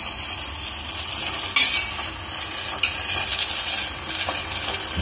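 A pot of water boiling hard on a gas stove, a steady hiss, with two sharp clicks, the louder one about two seconds in and a second one about three seconds in.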